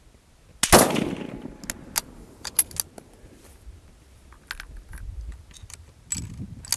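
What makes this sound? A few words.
rifle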